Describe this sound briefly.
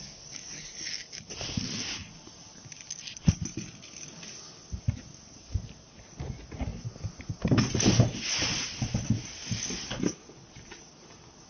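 A house cat playing on the floor: scattered taps, bumps and scuffles.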